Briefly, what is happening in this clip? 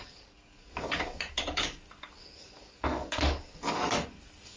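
Small workshop pieces being handled.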